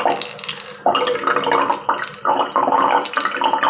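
Thin stream of water poured from a plastic bottle into the opening of an aluminium drink can, trickling and splashing inside it. The trickle is uneven, with a brief lull about a second in.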